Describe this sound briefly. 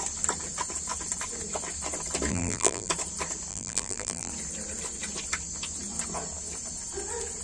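Steady high chirring of insects, with scattered sharp clicks and wet smacks from a mother dog licking and cleaning her newborn puppies.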